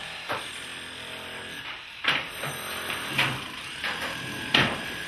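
Building work on old masonry: four sharp knocks of tools striking stone and rubble at uneven intervals, the last the loudest, over a faint steady machine hum.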